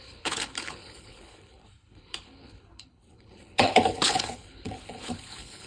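Plastic buckles, clips and packaging being handled: irregular sharp clicks and rustling, with a loud burst of clacking about three and a half seconds in.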